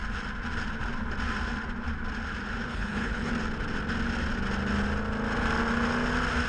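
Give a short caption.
2014 Ford Mustang GT's 5.0-litre V8 running through a straight-piped exhaust at highway cruise, a steady, loud, low drone under road noise.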